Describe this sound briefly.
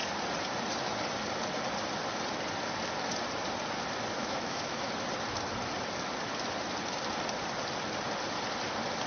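Heavy rain pouring steadily onto wet ground, an even splashing hiss with a few sharper drop impacts here and there.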